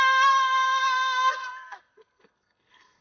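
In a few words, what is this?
voice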